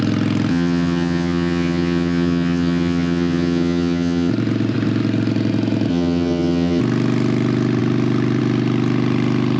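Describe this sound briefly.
Motorcycle engine running steadily at a constant speed while riding.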